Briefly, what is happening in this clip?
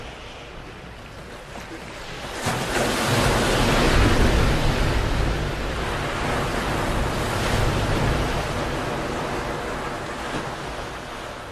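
Waves breaking and washing up on the beach, in two long surges.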